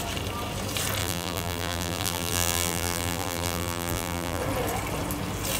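Wet, soaked rice sliding out of a glass bowl into a pot of simmering coconut-milk gravy, a soft hissing rush that is strongest from about a half to three seconds in, then fingers scraping the last grains from the bowl.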